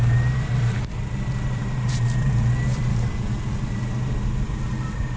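Nissan Navara ST ute's engine running at low revs as it crawls over deep ruts in low range, a steady drone with a thin high whine over it.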